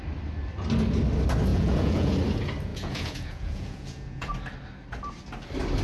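Kone Monospace elevator doors sliding open with a rumble about half a second in. Later come two short high beeps as a floor button in the car is pressed.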